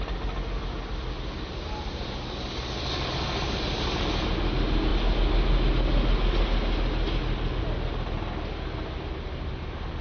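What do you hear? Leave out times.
Darjeeling Himalayan Railway narrow-gauge toy train rolling through a station.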